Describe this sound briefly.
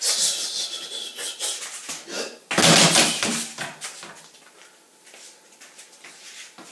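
Bare feet squeaking and shuffling on a gym floor during shadowboxing and spinning footwork.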